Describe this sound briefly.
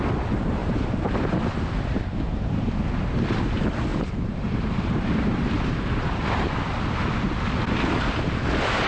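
Strong wind buffeting the microphone aboard a sailing yacht, a steady loud rumble with the rush of wind and sea.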